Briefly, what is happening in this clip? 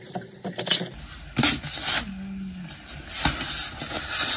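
Parcel packaging being opened and handled: plastic wrap crinkling and tearing, with irregular sharp clicks and knocks from the box and the packs inside.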